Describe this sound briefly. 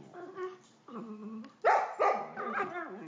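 Puppies barking during rough play.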